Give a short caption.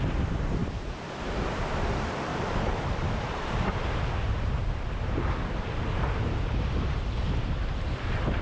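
Wind buffeting the microphone.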